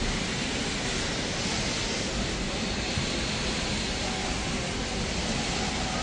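Steady, even rushing noise of a garment factory floor with its machines running.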